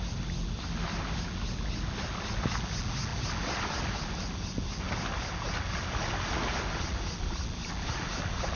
Sec., Chengtai Rd., Wugu Dist., New Taipei City - Tide of sound
Tide of sound
Zoom H4n+ Rode NT4
Wugu District, New Taipei City, Taiwan, 6 July 2012, ~19:00